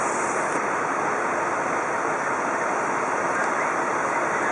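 Floodwater rushing steadily across a submerged road, a constant even rush of water with no breaks.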